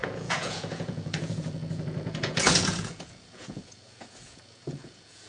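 A steady mechanical hum with a fast flutter that cuts off about three seconds in, just after a loud scrape; then faint clicks and knocks.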